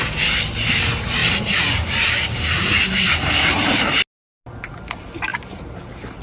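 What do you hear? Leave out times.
An elephant chewing bananas close to the microphone, with a low rumble building toward a sudden cut. After the cut comes the loudest part: water from a hose spraying onto the sole of an elephant's foot as it is scrubbed, a rasping hiss with fast, regular strokes.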